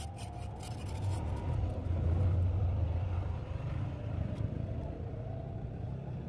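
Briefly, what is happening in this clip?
A road vehicle passing by.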